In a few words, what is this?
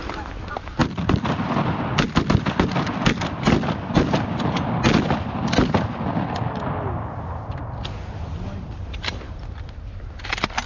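geese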